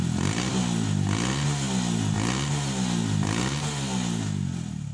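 Honda Mega Pro single-cylinder four-stroke motorcycle engine revved in short, repeated throttle blips through a gutted ('bobok') muffler, meant to give a soft, mellow ('empuk') exhaust note. The sound fades out near the end.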